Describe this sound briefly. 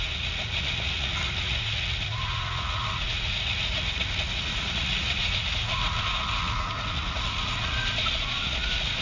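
Motorcycle V-twin engine running steadily at cruising speed, heard from the rider's seat with wind rushing past, echoing inside a road tunnel.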